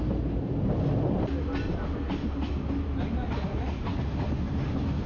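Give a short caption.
Passenger train running on the rails, heard from an open carriage window: a steady rumble with irregular wheel-on-rail clicks and clatter.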